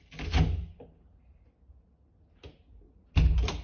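Interior door worked open and shut by its lever handle, with its hollow rubber frame seal pulling away and making an irritating noise. There are two loud noises, one about half a second in and one near the end. The owner thinks the hollow inside the seal's profile causes the noise.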